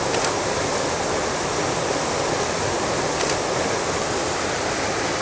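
Small waterfall cascading over rocks into a creek: a steady rush of running water.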